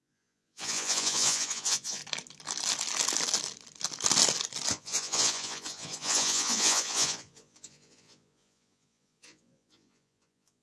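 Clear plastic packaging bag crinkling and rustling in irregular bursts as hands open it and pull out a plastic toy, for about seven seconds, then dying away to a few faint clicks.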